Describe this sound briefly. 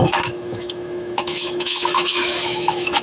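Metal spoon scooping thick sour cream out of a plastic tub into a glass bowl: faint scrapes and soft clicks.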